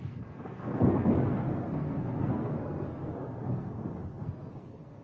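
Thunder rumbling: a rolling peal swells about half a second in, then slowly dies away.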